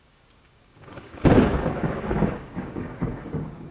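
A thunderclap over rain: faint rain hiss, then a sudden loud crack about one and a half seconds in that rolls on into a fading, uneven rumble.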